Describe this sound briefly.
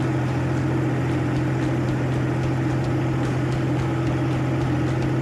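Mahindra 475 DI tractor's four-cylinder diesel engine running steadily at a constant speed, heard close up from the driver's seat while pulling a cultivator.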